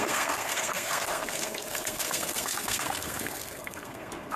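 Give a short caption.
Water splashing and streaming off a Rottweiler as he climbs the pool steps and out of the water, with a patter of drips.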